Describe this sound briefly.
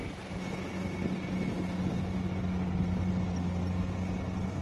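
Rice combine harvester running steadily under load as it cuts and threshes rice.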